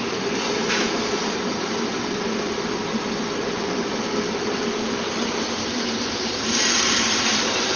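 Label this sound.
frying food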